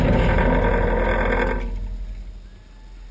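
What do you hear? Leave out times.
The tail of a Tannerite explosion under a car: the blast's loud roar.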